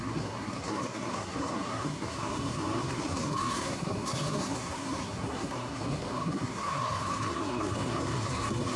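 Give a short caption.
Sur-Ron X electric dirt bike being ridden.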